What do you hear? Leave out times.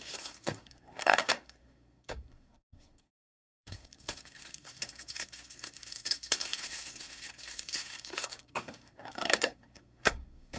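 Irregular crinkling, rustling and tearing of plastic wrap and cardboard as sealed boxes of 2022 Select football cards are handled and opened by hand, with occasional knocks of boxes on the table. The sound cuts out briefly a few times.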